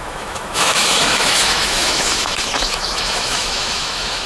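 Fuse of an old Superböller 1 firecracker catching about a second in and hissing, growing fainter as it burns, with a couple of small sharp cracks.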